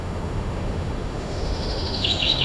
Bonaforth, Höllegrundsbach Deutschland - Höllegrundsbach 02 no water during summer
recording in the dry creek bed of the Höllegrundsbach. There is no water during summer or like now hot spring.